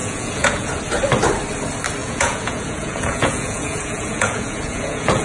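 Steak frying in a pan of melted butter, sizzling steadily as it is basted with a metal spoon. The spoon clinks against the pan every second or so.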